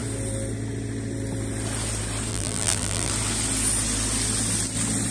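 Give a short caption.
New Holland Kobelco E50.2 mini excavator's diesel engine running steadily while the boom and ditch-cleaning bucket work, with a few short sharp knocks spread through.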